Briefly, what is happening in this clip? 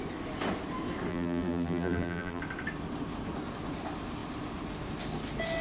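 Onboard running noise of two MRT trains, a C151C and a C151A, heard together as they roll slowly along a station platform. Steady rumble with a few clicks early on.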